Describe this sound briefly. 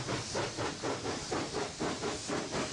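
Pennsylvania Railroad 0-6-0 steam locomotive 643 working hard as it pulls its train past, its exhaust chuffing in a quick, even beat over a steady hiss of steam.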